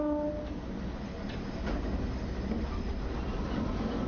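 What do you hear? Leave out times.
Sanriku Railway diesel railcar heard from the cab.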